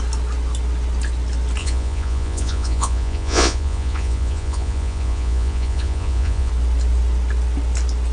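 Close-up chewing of a red velvet macaron with a cream cheese filling: soft mouth clicks and small crackles, with one louder short crunch about three and a half seconds in. A low steady hum runs underneath.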